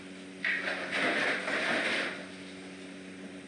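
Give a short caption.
Scattered knocks, bumps and rustling handling noises over a steady low hum.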